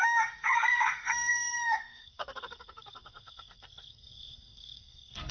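A rooster crows one long cock-a-doodle-doo, followed by a fast rattling run of short notes that fades out. Near the end a low hum with clicking starts.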